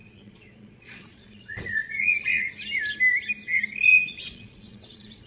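A bird calling: a run of quick, wavering chirping notes that starts with a short click about one and a half seconds in and lasts about two and a half seconds, over a faint steady low hum.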